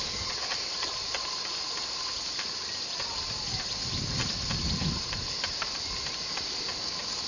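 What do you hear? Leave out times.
Stuart model beam engine running on live steam: a steady hiss of steam with quick, light mechanical ticking from the engine.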